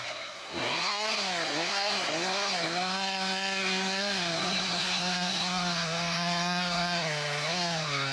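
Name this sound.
chainsaw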